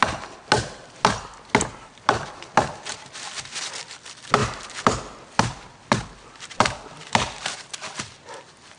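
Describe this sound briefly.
Small camp hatchet with a boron steel head chopping wood.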